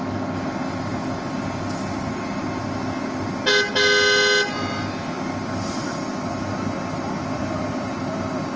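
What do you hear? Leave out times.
Concrete pump truck's engine and hydraulics running steadily while the boom is moved.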